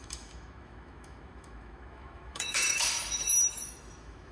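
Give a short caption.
Light clicks and taps of a small tool and hands working the brake lever clamp on an electric scooter's handlebar.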